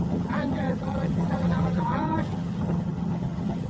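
Speedboat engine running at speed with a steady low hum, under heavy wind buffeting on the microphone and rushing water. A voice shouts over it in the first half.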